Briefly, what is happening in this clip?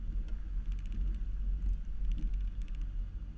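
Subaru XV driving a rough dirt track, heard from a camera mounted low beside a wheel: a steady low rumble of tyre and road noise, with scattered clicks of gravel and stones under the tyres.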